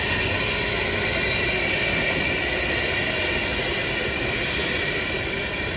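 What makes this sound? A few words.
steam train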